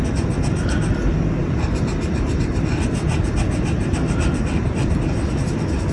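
Yellow colored pencil scribbling on paper in quick back-and-forth strokes, pressed down hard with a dull tip to fill in a shape solidly. Faint.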